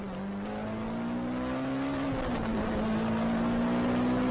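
Heavy rain pouring down onto a street and pavement, with a steady droning tone underneath that rises slightly in pitch.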